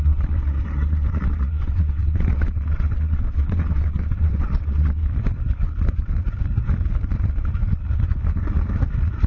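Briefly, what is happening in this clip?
Off-road vehicle's engine running steadily as it drives over a rough, rutted dirt track, a constant low rumble with rattles and knocks from the bumpy ground.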